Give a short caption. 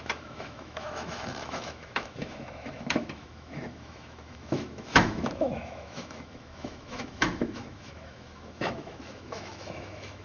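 Irregular knocks, clicks and creaks from the crumpled aluminium leading-edge skin of a light aircraft's bird-strike-damaged wing being handled and pressed.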